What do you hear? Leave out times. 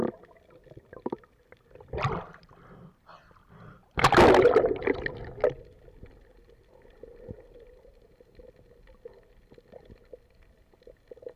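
Sea water gurgling and sloshing around a camera at and just under the surface, heard muffled through the water.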